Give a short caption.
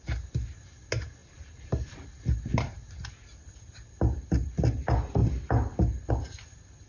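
A spoon knocking and tapping against a bowl in bunches of quick strokes while stirring dry yeast and sugar together for bread dough.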